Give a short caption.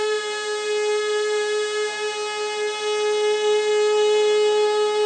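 Pintsch Bamag pneumatic high-performance siren (HLS) sounding one long blast of a fire-alarm test.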